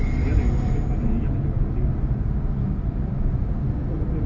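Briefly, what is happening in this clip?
MTR M-Train running, heard from inside the carriage: a steady low rumble.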